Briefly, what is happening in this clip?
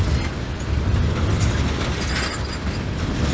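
Freight cars of a CSX mixed freight train rolling past: a steady low rumble of steel wheels on rail, with irregular clicks and clanks from the wheels and couplers.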